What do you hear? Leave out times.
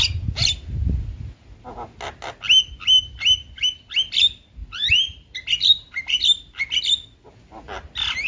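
Javan myna (jalak kebo) chattering in bursts: fast runs of harsh clicks mixed with short downward-sliding whistled notes, broken by brief pauses.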